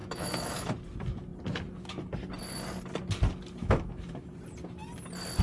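Sailboat sheet winch ratcheting in three short runs as the sail is trimmed, with a few sharp knocks of gear and hands on the deck around the middle.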